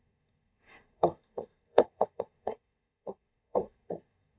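Dry-erase marker writing on a whiteboard: a run of about ten short, irregular strokes starting about a second in, as letters are drawn one after another.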